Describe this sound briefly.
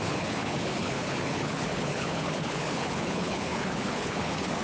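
Steady rush of white water from a mountain-runoff waterfall and river pouring through a rocky gorge.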